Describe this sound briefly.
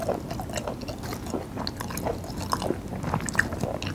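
Close-miked chewing and biting of gwamegi, half-dried fish, eaten with raw greens and green onion.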